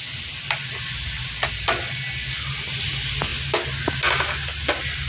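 About seven sharp clicks and taps at irregular intervals over a steady hiss and low hum. No motor sound: the drone's propellers are not running.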